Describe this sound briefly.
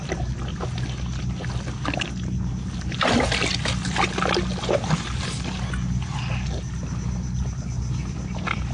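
Shallow marsh water splashing and sloshing in several short bursts, over a steady low hum.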